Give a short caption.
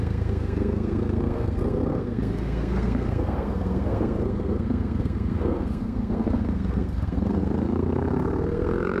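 Honda CBR300R's single-cylinder engine running on the move, its pitch climbing and dropping several times with throttle and gear changes.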